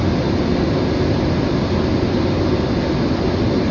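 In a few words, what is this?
hand tool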